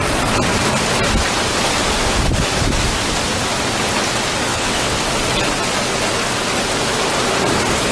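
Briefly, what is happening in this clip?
Heavy thunderstorm rain pouring down steadily. A few brief low thumps come through.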